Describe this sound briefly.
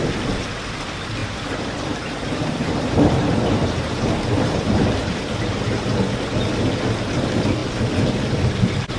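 Steady rain falling on a window.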